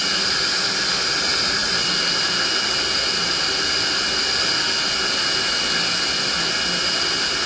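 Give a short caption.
Steady rushing hiss of dental suction drawing off the plume while a diode laser cuts gum tissue, with a thin high steady tone that comes and goes.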